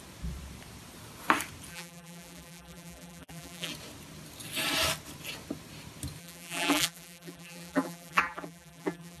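Kitchen knife slicing raw chicken breast into cubes on a wooden cutting board: sharp knocks of the blade meeting the board, and two longer drawn cuts with a rasping scrape about halfway through.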